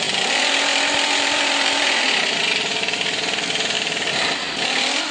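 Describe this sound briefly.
Pneumatic impact wrench hammering in a fast, steady rattle on a lower engine mount bolt.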